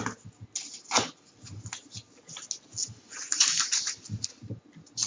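Trading cards and clear plastic card holders being handled: a run of short crinkly rustles and light clicks, busiest a little past the middle.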